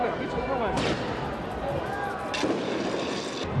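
Two sharp firework bangs, about a second in and again about two and a half seconds in, over a crowd shouting in the street.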